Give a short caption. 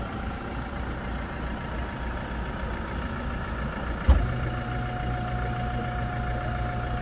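Engine of a stretched Toyota SUV hearse idling steadily.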